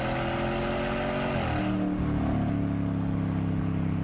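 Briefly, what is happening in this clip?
Ram 1500's 5.7L HEMI V8 with the exhaust cutout open, accelerating hard and backing off. Early on the revs fall, rise and hold.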